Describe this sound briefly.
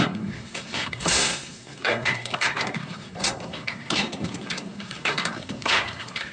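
Irregular knocks, scuffs and clatters of a man clambering over a truck's chassis and coupling, his footfalls and grips landing on metal.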